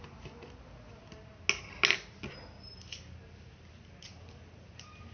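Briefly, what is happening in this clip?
A small screwdriver and the screws from a laptop's bottom cover clicking as they are handled and set down on a hard tabletop.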